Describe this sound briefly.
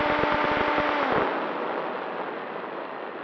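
Electric brushless outrunner motor (Turnigy XP 3536, 1000 kV) and propeller of an RC Super Cub, heard from the onboard camera amid heavy rushing air.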